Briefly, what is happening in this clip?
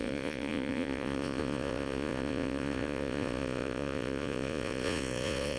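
Kobelco SK200-8 crawler excavator working: diesel engine running under load with hydraulic whine that changes pitch as the boom and bucket move.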